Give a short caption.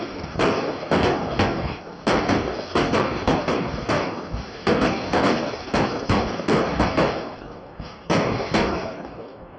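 Fireworks barrage going off.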